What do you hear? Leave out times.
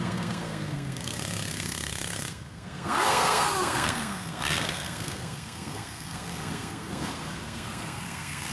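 A column of motorcycle engines running at low speed, with repeated rises and falls of revs.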